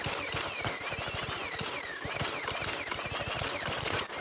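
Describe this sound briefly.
Small go-kart engine being spun over by a drill on a socket on a cold start, rattling and turning over with rapid irregular knocks and a wavering whine.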